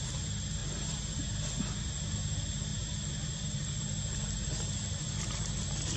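Insects singing in the trees: a steady, unbroken high-pitched drone over a low rumble, with a few faint ticks near the end.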